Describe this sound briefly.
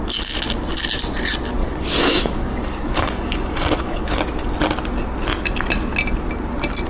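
Close-up chewing of crunchy food.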